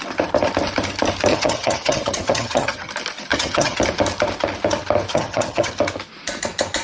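Wire whisk beating a thick yogurt-and-mayonnaise dressing in a stainless steel bowl, the wires clicking against the metal in a fast, even rhythm.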